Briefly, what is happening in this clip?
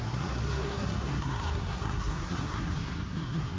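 Many motorcycles riding past in a long procession, their engines rising and falling in pitch as riders throttle through a roundabout.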